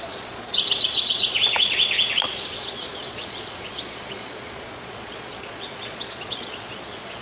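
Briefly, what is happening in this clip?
Songbirds singing in a spring woodland, with a mix of faint, high chirps and phrases throughout.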